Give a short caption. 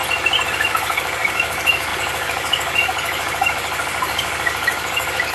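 Dongfeng 24 hp single-cylinder diesel engine running steadily under load, driving a belt-driven rice milling machine, with many small scattered ticks and rattles from the running mill.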